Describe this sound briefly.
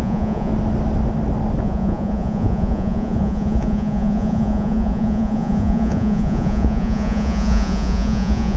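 Steady wind and road rumble on a camera riding along a street.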